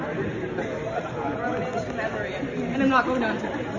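Indistinct chatter of several voices in a large, echoing hall, with no clear words.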